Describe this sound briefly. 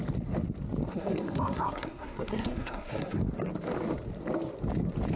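Enduro mountain bike (Vitus Sommet 29 CRX) clattering down a rocky trail at speed: dense, irregular rattling and knocking from the tyres, chain and frame over loose stones.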